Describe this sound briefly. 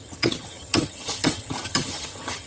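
Hatchet blows on a wooden shelter pole.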